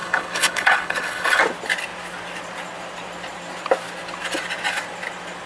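A cardstock box being folded and creased into shape by hand: soft paper rustling with a few sharp clicks and taps, the loudest about half a second in.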